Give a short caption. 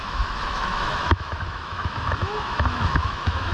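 Heavy waterfall of a canyon stream swollen by rain, a steady rush of falling water.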